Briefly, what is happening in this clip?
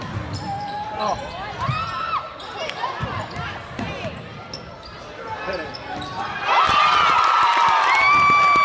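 Basketball game on a hardwood gym floor: the ball bouncing, sneakers squeaking in short rising-and-falling chirps, and spectators' voices.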